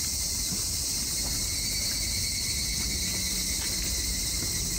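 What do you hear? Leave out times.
A steady, high-pitched insect chorus that holds at an even level.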